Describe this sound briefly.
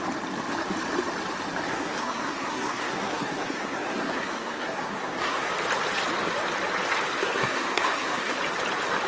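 Shallow rocky stream rushing and burbling over stones.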